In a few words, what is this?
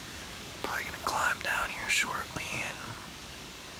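whisper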